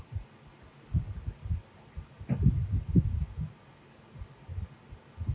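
A man chewing a mouthful of fresh tomato: soft, irregular low thuds, in a short run about half a second in and a longer run around the middle.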